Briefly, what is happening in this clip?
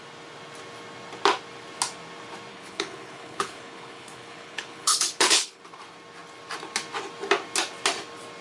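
Walnut folding camping shelf being folded flat and opened out again: irregular wooden clacks and knocks as the slatted shelves and scissor legs swing together and set down on the workbench.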